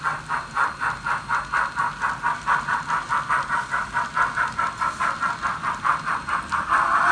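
Sound-decoder steam chuffing from a Kato N scale FEF steam locomotive with an ESU LokSound decoder, played through the model's small speaker at an even four to five chuffs a second. Near the end it gives way to a louder, steady sound.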